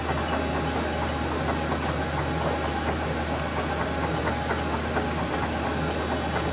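Sunfirm CHT 5680 CNC lathe's main spindle turning its large chuck slowly in low gear, a steady low mechanical hum with drive noise.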